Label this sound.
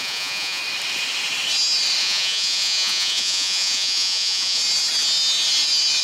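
insects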